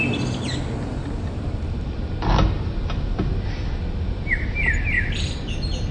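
Small birds chirping in short runs of quick notes, once near the start and again about four and a half seconds in, over a low steady background hum. A single light knock comes about two and a half seconds in.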